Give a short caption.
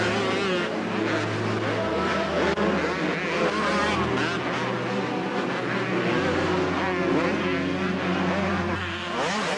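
Several two-stroke motocross bikes racing, their engines revving up and down in pitch as the riders climb, jump and corner.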